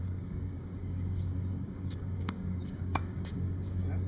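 Tennis balls being struck: a few sharp knocks in the second half, the loudest, a ringing pop about three seconds in, as a backhand strikes the ball off the racquet strings.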